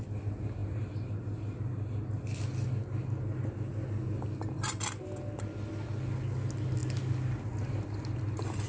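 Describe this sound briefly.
Cats chewing cooked chicken wings, with a few sharp clicks of bone on the tiled floor, over a steady low rumble.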